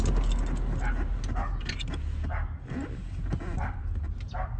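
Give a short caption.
Small plastic wiring connectors and harness wires being handled and fitted at a car seat, giving an irregular scatter of light clicks and rattles.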